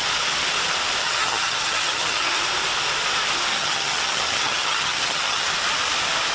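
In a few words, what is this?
fountain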